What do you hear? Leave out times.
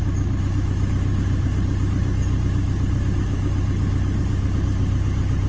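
Fiat Ducato van's diesel engine idling steadily, heard from inside the cab.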